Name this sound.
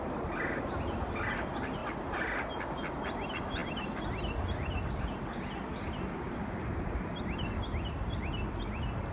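duck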